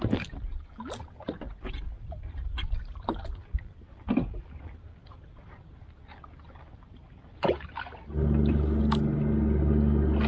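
Light knocks and water drips as a squid handline is worked over the side of a small outrigger boat. About eight seconds in, a small engine comes on suddenly and runs steadily with a low, pulsing drone.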